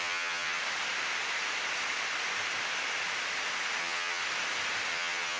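Steady rushing hiss of cockpit noise on a Boeing 777-200F flight deck in cruise at high altitude, mostly air rushing past the windscreen along with the ventilation, without change.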